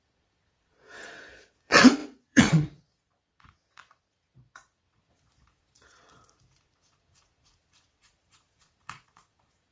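A person coughs twice in quick succession, just after a short breath. Faint small clicks follow now and then, from screws being taken out with a precision screwdriver.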